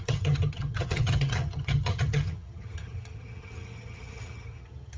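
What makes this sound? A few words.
computer keyboard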